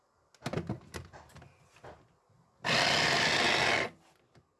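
A few knocks and clatters, then a small electric chopper runs in one short burst of about a second, its blade grinding mint, green chillies and garlic for green chutney, and stops abruptly.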